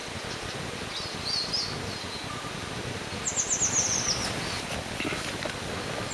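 A songbird singing short, high phrases of quick notes falling in pitch, repeated every two to three seconds over a faint steady background hiss.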